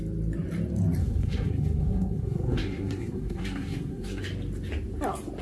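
A child eating a waffle: chewing and small mouth sounds with scattered short clicks, over a low murmur of voices.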